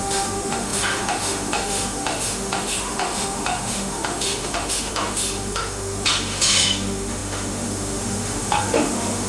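Small clinks and scrapes of steel flat bar being worked in a bending jig on a steel workbench, over a steady low hum. A louder scrape comes about six and a half seconds in, and another about eight and a half seconds in.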